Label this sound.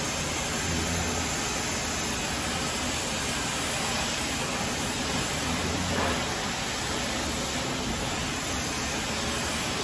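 hair dryer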